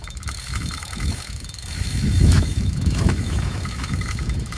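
Fishing reel clicking rapidly as line is worked in on a heavily bent rod, the clicks plainest near the start, over low irregular wind buffeting on the microphone that swells and is loudest about halfway through.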